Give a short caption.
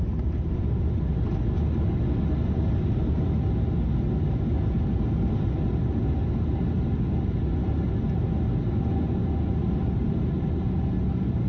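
Loud, steady cabin rumble of a Boeing 777-300 decelerating on the runway after touchdown, ground spoilers raised, with a faint steady engine whine over it.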